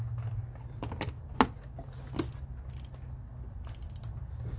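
GearWrench 72-tooth ratcheting box-end wrench clicking as its ratchet is worked by hand, in quick runs of fine clicks later on. Earlier there are a few sharp metal clinks as the wrenches are handled against their plastic tray, the loudest about one and a half seconds in.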